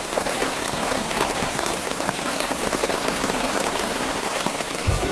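Steady rain falling on tiled roofs, leaves and a wet stone courtyard. About five seconds in, a brief loud low rumble swells up and dies away within half a second.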